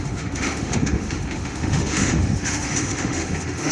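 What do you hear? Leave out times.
Husqvarna pedal tractor and its towed cart rolling over asphalt.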